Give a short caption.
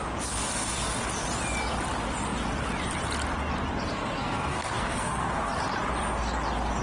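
Plastic bag and bait box of micro pellets being handled.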